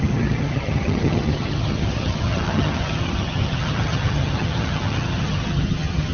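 Water from a fountain spilling over the rim of its upper tier and splashing steadily into the basin below.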